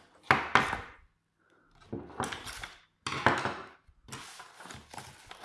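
Screwdrivers being handled out of a cardboard box onto a wooden table: a run of scraping, rustling and knocking noises in several separate bursts, the loudest about half a second in.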